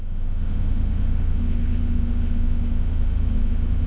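Honda CRX engine idling steadily, a constant low hum.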